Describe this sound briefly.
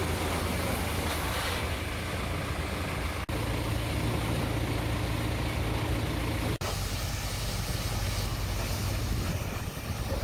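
Pressure-washer lance hissing as it blasts water over a New Holland T5060 tractor, over a steady low mechanical hum. The mix shifts abruptly a few times.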